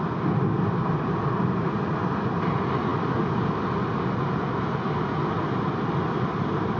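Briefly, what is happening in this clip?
Heavy breaking surf from giant waves: a loud, steady roar with no pauses.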